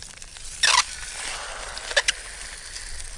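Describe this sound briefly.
Coiled game bratwurst frying in oil in an aluminium camp-stove pan: a steady sizzle.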